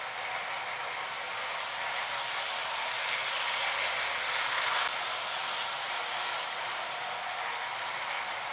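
Lionel 392E Standard Gauge steam locomotive and its Stephen Girard passenger cars running on tinplate track: a steady mechanical rattle of motor gears and wheels on the rails. It grows louder for a couple of seconds, then drops abruptly about halfway through.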